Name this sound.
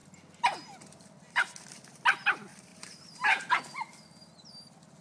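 dog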